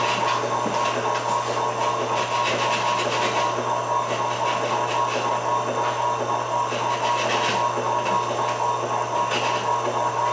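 Steady electrical whine with a low hum from a servo motor and its drive on a test bench, with a faint hiss that swells briefly every few seconds.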